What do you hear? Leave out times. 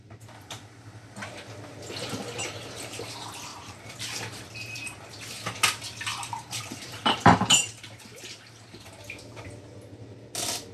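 A spatula clatters and scrapes against a wok while food is stir-fried, with a steady sizzle underneath.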